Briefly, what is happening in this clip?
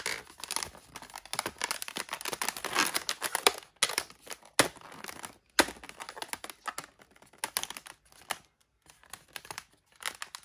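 Inflated latex twisting balloons squeaking and rubbing against each other as they are twisted and tucked by hand. The squeaks and scrapes come thick and irregular.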